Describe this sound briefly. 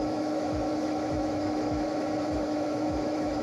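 Philips SpeedPro Max cordless stick vacuum running on its highest (turbo) setting, sucking up spilled tea from the floor.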